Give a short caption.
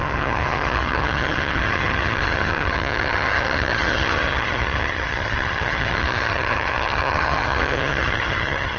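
Steady road and wind noise from a Superpedestrian electric scooter under way, with no sudden events.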